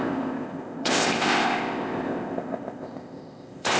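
MG-34 belt-fed German machine gun (7.92 mm Mauser) firing fully automatic bursts: the tail of one burst, a new burst about a second in and another near the end, each starting sharply and fading over a couple of seconds.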